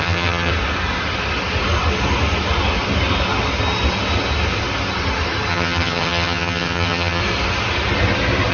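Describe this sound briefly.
Steady heavy engine noise during an aircraft pushback: a deep rumble under a wide hiss, unchanging throughout.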